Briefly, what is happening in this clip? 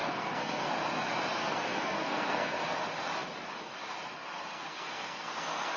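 Jet aircraft engine noise.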